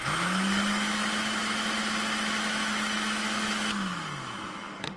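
A worn marine diesel starter motor, suspected of causing the no-start, bench-tested off jumper cables: it whirs up to speed at once and spins freely with a steady hum for about four seconds. Then the power is cut and it winds down, its pitch falling, with a light click near the end.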